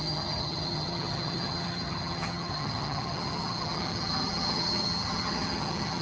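Bombardier Flexity low-floor electric tram rolling past close by and moving away along street track, running with a low hum and a steady high-pitched whine.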